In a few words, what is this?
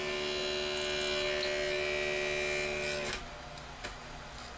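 3D printer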